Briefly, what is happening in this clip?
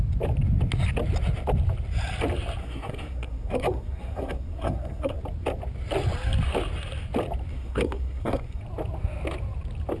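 Wind rumbling on the microphone and water against a stand-up paddleboard, with scattered irregular clicks and a few short squeaks from the spinning rod and reel under load from a hooked fish.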